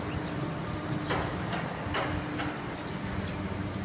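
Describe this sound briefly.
New Shuttle rubber-tyred guideway train moving slowly out of the depot: a steady low running hum, with a few sharp clacks, about three, as it rolls over the track.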